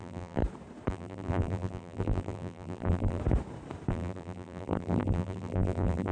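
Fireworks going off: an irregular series of pops and thumps, two or three a second, some in quick clusters.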